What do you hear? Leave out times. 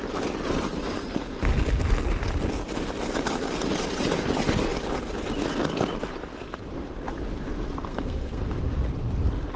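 Bicycle riding noise: wind buffeting the microphone, tyres running over the path, and a few short rattles and clicks from the bike.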